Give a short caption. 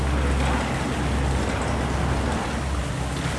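Construction machinery running nearby: a loud, steady low engine drone, with a few faint clatters over it.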